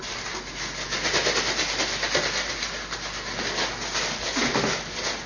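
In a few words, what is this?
plastic bag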